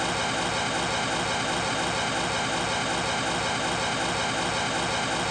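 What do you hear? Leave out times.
Pink noise test signal from the Spatial Audio Calibration Toolkit disc, played through the speakers to check a speaker pair's phantom image.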